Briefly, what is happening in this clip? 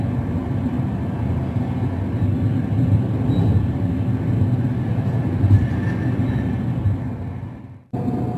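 Steady low rumble of an intercity train running, heard from inside the passenger carriage as wheels roll on the rails.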